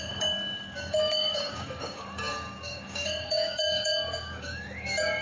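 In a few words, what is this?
cowbell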